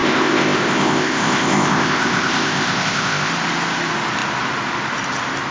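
Steady engine noise with a low hum and a rushing wash over it, slowly fading over the last few seconds.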